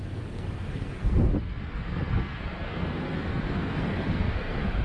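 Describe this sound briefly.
Wind blowing across the camera microphone.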